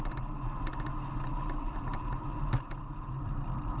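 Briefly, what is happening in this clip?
Steady wind rush over a bike-mounted camera's microphone while riding a road bicycle, mixed with tyre and road noise.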